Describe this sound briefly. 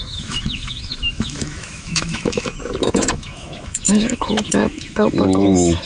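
Small metal clasps and belt buckles clinking against each other as they are handled, a scattered series of short sharp clicks and jingles.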